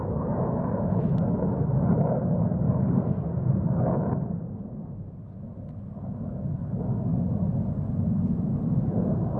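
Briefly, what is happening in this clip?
Aircraft engine noise.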